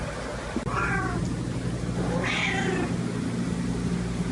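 Domestic cat meowing twice, short calls about a second and a half apart, begging for beef jerky.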